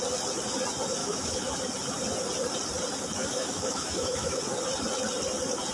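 Shallow stream running steadily, an even watery hiss with no distinct splashes or knocks.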